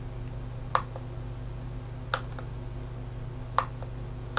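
Four faint, sharp clicks from a GQ GMC-300E Geiger counter as it is handled and its menu buttons pressed, over a faint steady low hum.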